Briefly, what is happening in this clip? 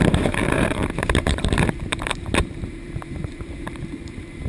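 Underwater sound picked up through a camera's waterproof housing.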